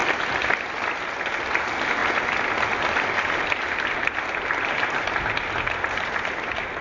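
Audience applauding: many people clapping steadily, fading away just as it ends.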